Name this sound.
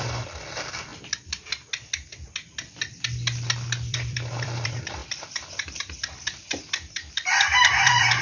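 chicken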